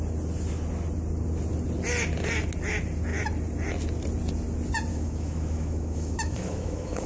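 Ducks calling: a quick run of about six short calls about two seconds in, then two single calls later on, over a steady low rumble.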